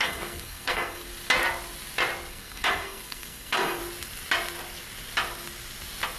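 Metal spatula striking the steel top of a Blackstone flat-top griddle while chopping and mixing chorizo: sharp clanks about every three-quarters of a second, each with a short metallic ring, over the steady sizzle of the meat frying.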